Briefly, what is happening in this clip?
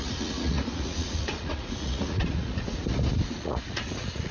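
High Speed Train (InterCity 125) pulling away.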